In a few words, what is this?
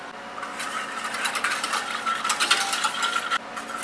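whisk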